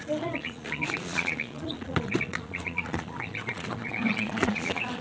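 Birds chirping in short, repeated notes, with scattered clicks and rustles of books being handled.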